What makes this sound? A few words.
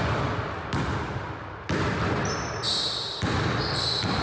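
basketball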